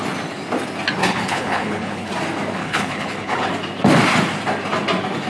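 Bowling ball dropped onto the wooden lane at release, a single loud thud about three and a half seconds in, then rolling away, over the steady background noise of a bowling hall.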